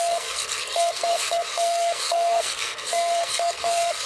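Morse code from a hand-cranked 40-metre CW transmitter, heard on a receiver as a steady tone keyed on and off in dots and dashes over a constant hiss. The sending is a little ragged but still readable.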